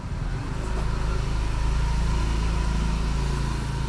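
A steady low mechanical hum, like an engine or motor running, swelling a little through the middle, with a faint high steady tone above it.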